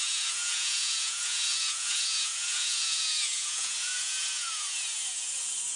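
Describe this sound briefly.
Electric drill boring a hole through aluminum plate.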